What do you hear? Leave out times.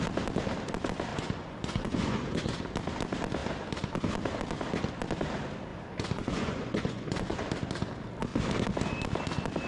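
Fireworks display heard from close to the firing zone.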